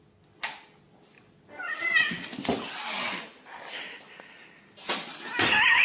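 A cat's warbling warning yowls: a shorter one about two seconds in and a louder one near the end, as the cat squares up to a puppy.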